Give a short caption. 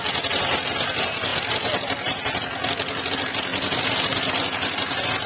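A small Farmall tractor's engine running at low speed as it rolls past close by, with a rapid, steady firing rhythm.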